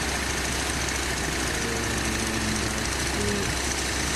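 Warmed-up car engine idling steadily at base idle.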